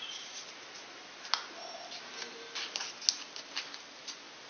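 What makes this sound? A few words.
paper liner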